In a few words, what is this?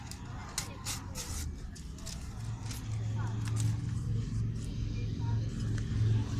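engine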